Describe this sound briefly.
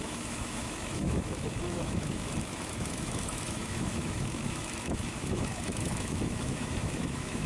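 Wind buffeting the microphone of a camera on a moving bicycle: a deep, uneven rush of noise that keeps on without a break.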